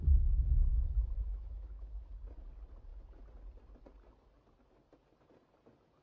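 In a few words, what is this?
dinosaur footstep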